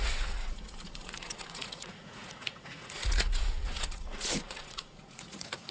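Crumpled paper or plastic crinkling and rustling with many small clicks. Two deep low booms, one at the start and one about three seconds in, each die away slowly and are the loudest sounds.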